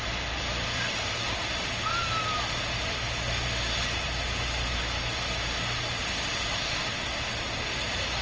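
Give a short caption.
Steady rushing of the FlowRider surf machine's pumped sheet of water running over the ride surface.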